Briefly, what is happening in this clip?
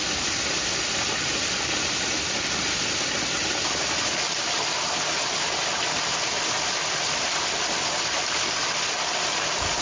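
Footsteps on the trail.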